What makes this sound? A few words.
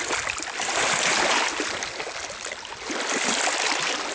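lake waves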